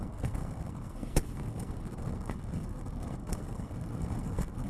Spring Garden St, Philadelphia, PA, USA - USA Luggage Bag Drag #5
Recorded as part of the 'Put The Needle On The Record' project by Laurence Colbert in 2019.
Pennsylvania, United States, September 2019